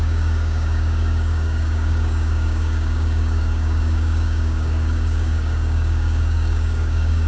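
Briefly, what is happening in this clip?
Blue Bird Vision school bus engine idling with a steady low drone.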